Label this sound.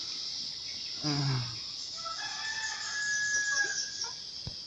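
rooster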